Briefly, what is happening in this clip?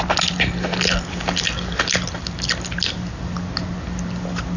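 Close-up mouth sounds of a person chewing sushi.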